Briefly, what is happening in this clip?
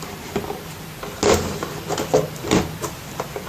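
Irregular sharp clicks, taps and light knocks of hands handling a laptop LCD panel and its metal mounting frame.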